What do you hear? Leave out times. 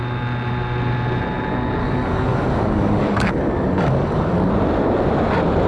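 RC plane's motor and propeller running steadily as heard from the onboard camera.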